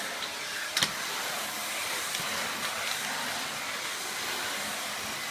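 Vacuum cleaner running steadily, with a sharp knock about half a second in.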